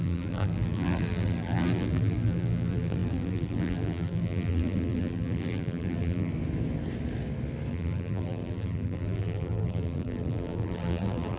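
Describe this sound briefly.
Supermoto motorcycle engines running at a racetrack, their pitch rising and falling as the bikes rev and shift.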